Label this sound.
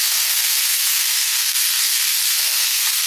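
frying chicken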